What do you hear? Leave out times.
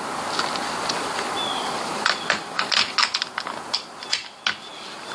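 Metal tools clicking and clacking as a low-profile oil filter housing socket is fitted onto a torque wrench's square drive.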